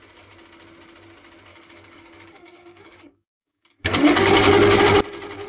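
Sewing machine running as it stitches through a quilted fabric pad, faint and steady at first. After a short break about three and a half seconds in, it comes in much louder for about a second as rapid stitching, then settles to a moderate steady run.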